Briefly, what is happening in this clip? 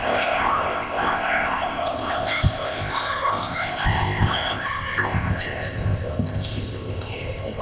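Basketball dribbled on a hardwood gym court, short knocks of the ball against the floor, amid a steady murmur of crowd voices and shouts that echo in the large gym.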